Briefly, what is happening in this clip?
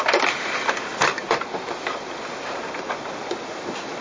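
Irregular clicks and clatter from handling small tools and hard plastic: screwdriver bits taken from a plastic tool case, and a plastic game console picked up and turned over. The clicks come singly and in short bunches.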